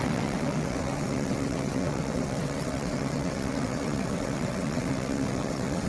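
Continuous brush-screw potato washing and peeling machine running steadily: a steady hum under an even, noisy hiss as the screw churns potatoes along the trough. There is a brief louder swell right at the start.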